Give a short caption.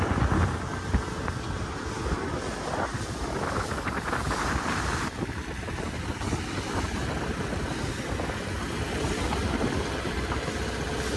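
Boat underway: a Mercury 225 outboard running steadily, with wind buffeting the microphone and water rushing past the hull.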